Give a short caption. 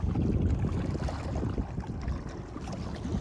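Small lake waves lapping and sloshing against shoreline rocks, with wind rumbling on the microphone.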